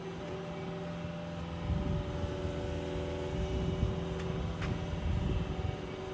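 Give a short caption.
Skid-steer loader's diesel engine running with a steady whine, working hard.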